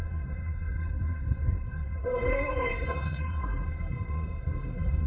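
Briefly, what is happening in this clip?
Approaching diesel freight train: a steady low rumble that slowly grows louder, with two blasts of the locomotive horn.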